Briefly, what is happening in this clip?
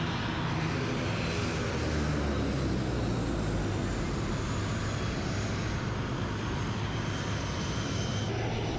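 Turboprop airliner engine running steadily on the apron: a loud, even drone with a thin high whine over it.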